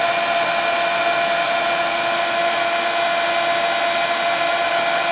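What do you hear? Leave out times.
Craft heat-embossing gun running steadily, a fan blowing with a steady motor whine, melting embossing powder.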